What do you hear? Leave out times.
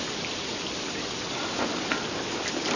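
Steady rushing and trickling of water running along a small stone-lined stream channel, with a few light clicks and steps on rocky ground.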